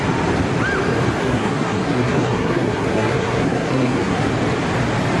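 Children's caterpillar train ride running along its track: a loud, steady rolling noise with no letup.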